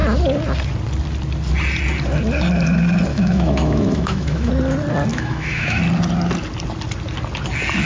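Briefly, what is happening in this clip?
A group of cats growling and calling in low, wavering tones while they tear at a whole boiled chicken, the calls coming in short spells, with a few sharp clicks.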